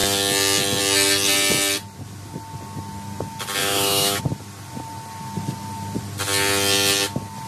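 Bench grinder running a sanding drum on its arbor, with the wooden toe of a cricket bat pressed against the spinning drum three times; each contact gives a loud rasping whine over the steady hum of the motor. The sound fades out near the end.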